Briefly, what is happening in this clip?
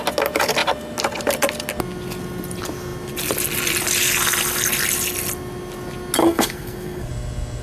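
Rusty metal parts of an antique Ford Model TT screw jack clinking and knocking as they are taken apart and set into a plastic tub, over a steady background hum.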